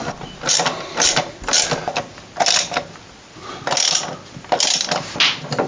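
Metallic clicks and rasps from the front wheel hub of a 1954 Land Rover Series 1, about eight irregular strokes, as the wheel and the half shaft are turned by hand. The wheel spins without driving the shaft: either the half shaft or the drive flange is stripped.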